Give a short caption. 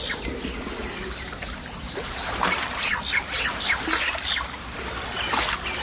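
Swamp wildlife.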